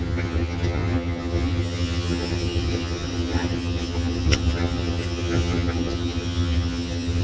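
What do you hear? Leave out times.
A mountain bike riding fast along a dirt trail: continuous low tyre and wind rumble, with frequent sharp clicks and rattles from the bike over bumps.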